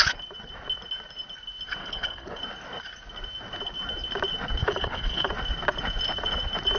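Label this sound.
dog collar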